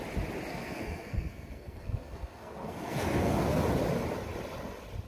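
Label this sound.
ocean waves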